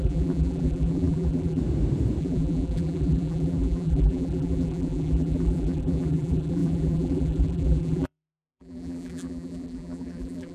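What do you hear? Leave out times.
Steady engine and airflow noise inside a jet airliner's cabin in flight.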